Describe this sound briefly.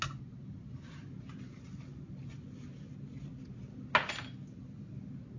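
Glass and metal lab equipment clinking and knocking as it is handled on a bench.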